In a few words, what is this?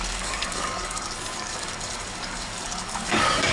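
pot lid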